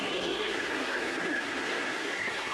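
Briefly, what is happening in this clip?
Steady rain patter with faint scattered drop ticks.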